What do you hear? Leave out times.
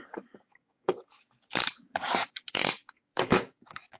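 A cardboard trading-card box being handled and opened by hand: irregular scraping, crackling and tearing of wrap and cardboard.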